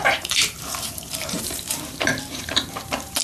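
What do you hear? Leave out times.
Close-up eating sounds: biting into and chewing soft custard-filled choux cream puffs coated in melted Nutella, with many small mouth clicks and smacks.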